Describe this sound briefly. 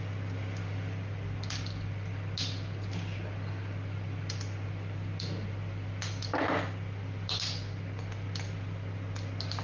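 A steady low hum with scattered light clicks and knocks of metal pots and pans being handled on a stove top.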